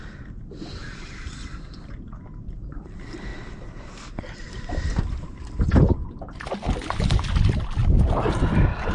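A hooked flathead splashing and thrashing at the surface beside a small boat, quiet at first and growing loud from about halfway, with dense splashing and line-handling knocks in the last few seconds as the fish is drawn in by hand.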